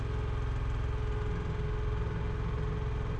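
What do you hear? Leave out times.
Small gasoline engine of a Graco line-striping machine running steadily at a constant speed.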